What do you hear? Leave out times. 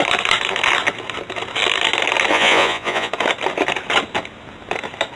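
Clear plastic blister packaging being handled and pried open, crinkling and crackling with many sharp clicks and snaps in two long spells, with a short lull between.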